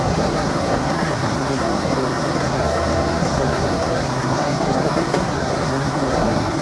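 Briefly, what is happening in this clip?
Vehicle engines idling steadily: a constant low hum over a soft wash of traffic noise.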